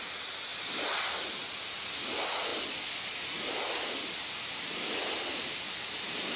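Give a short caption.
Compressed air hissing steadily from a hand-held air-hose nozzle, a jet strong enough to hold a large Styrofoam ball aloft; its tone wavers slightly as the ball moves in the stream.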